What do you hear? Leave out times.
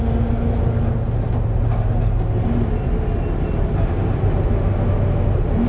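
A Volvo B7TL double-decker bus's diesel engine and drivetrain running steadily under way, heard from the upper deck. Under the low rumble, several whining tones drift up and down in pitch.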